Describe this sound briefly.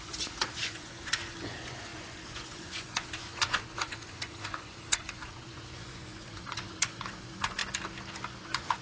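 Pool-cage screen door latch clicking and rattling many times as it is worked by hand, with the door sticking shut, over a steady low hum.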